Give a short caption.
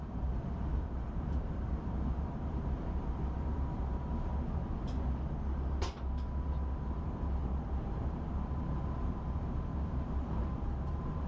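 Cab of an NS ICM electric multiple unit running at speed: a steady low rumble of wheels on the track.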